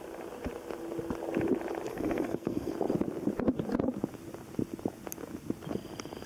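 Underwater noise heard through a waterproof compact camera's microphone just below the surface: a steady hum with a fast, even pulsing that comes and goes, which the uploader suspects is a distant small motorboat. Irregular knocks and clicks run through it.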